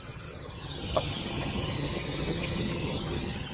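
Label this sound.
brazing torch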